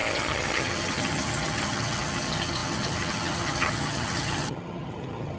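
Sliced onion sizzling and crackling as it fries in hot oil in a frying pan. Near the end the sizzle cuts off suddenly, leaving quieter room tone with a low hum.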